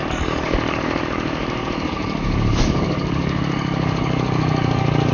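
An engine running steadily with a rapid low chugging, growing louder from about halfway through, with a single sharp click a little after that.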